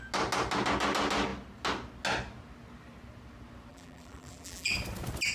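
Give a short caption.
A pet green parrot calling.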